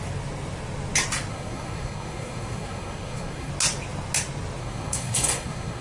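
Raw eggs being cracked against the rim of a steel pan: a handful of short, sharp taps, the loudest about three and a half seconds in, with a couple more close together near the end.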